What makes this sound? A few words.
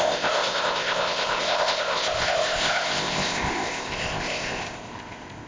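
car engine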